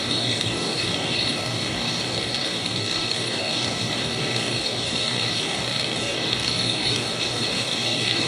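Steady hiss and static with a low hum from a crystal radio kit played through a small audio amplifier into a loudspeaker, tuned to a faint AM station.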